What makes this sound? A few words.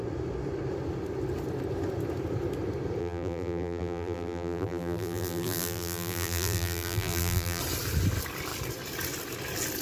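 quenching blade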